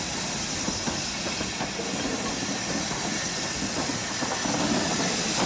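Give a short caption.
Ivatt Class 2MT 2-6-2T steam tank locomotive hissing steam steadily.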